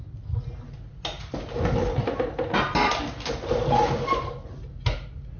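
Light metallic clinks and scraping as a Ford 8N tractor engine's side valve cover and its old gasket are handled and pulled off. There are sharp clinks about a second in, around three seconds, and near the end.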